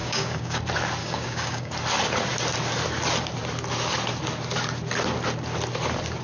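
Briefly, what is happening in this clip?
Rustling and crinkling of a nylon fly-fishing vest being handled as a flat pouch is pushed into one of its zippered front pockets.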